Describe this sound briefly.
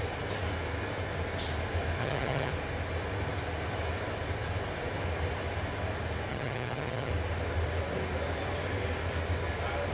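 Steady low mechanical hum with a constant noisy rush, the running drone of commercial kitchen machinery, with a couple of faint clicks.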